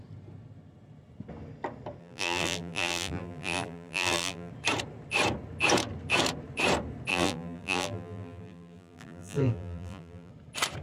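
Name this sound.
power tool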